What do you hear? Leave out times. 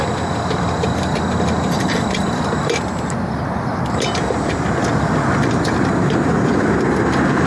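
Motorised anchor-traction machine running steadily as it crawls over loose, stony soil.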